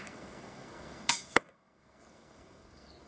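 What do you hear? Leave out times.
MX-80 pistol crossbow shooting: a few faint sharp snaps.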